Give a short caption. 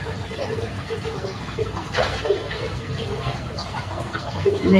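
Steady rushing of water in the background, even throughout.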